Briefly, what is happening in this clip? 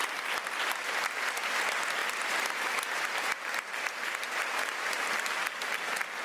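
Large audience applauding, loud and dense, breaking out suddenly and going on without letup.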